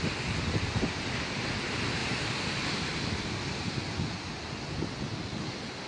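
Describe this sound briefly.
Sea waves breaking and washing over a rocky shore.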